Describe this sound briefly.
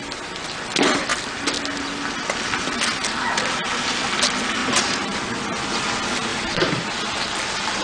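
A basketball bouncing on a concrete driveway.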